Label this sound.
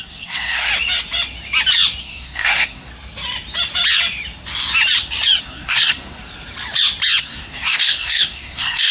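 parakeet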